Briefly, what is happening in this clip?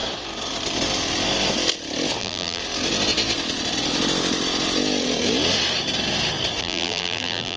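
Enduro motorcycle engine revving up and down over and over.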